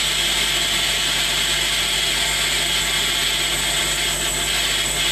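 Pen blowtorch flame hissing steadily as it heats an SMA connector and semi-rigid coax, reflowing the solder around the joint.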